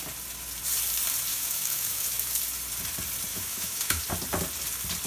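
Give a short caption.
Seasoned fish fillets sizzling in hot oil in cast iron skillets.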